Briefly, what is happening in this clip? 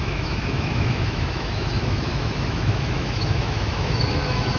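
Steady low rumble of city road traffic beside the river.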